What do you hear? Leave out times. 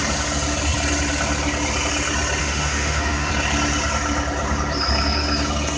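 Tractor engine running steadily as it pulls a wheel hay rake across a hayfield.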